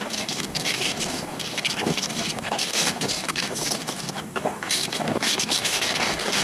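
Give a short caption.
Sandpaper rubbed back and forth by hand along a steel knife blade clamped in a vise, a scratchy rasp in uneven strokes, with scattered clicks and knocks from handling.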